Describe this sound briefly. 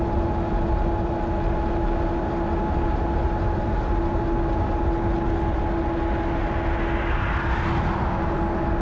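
Steady wind and road noise from a cycling action camera.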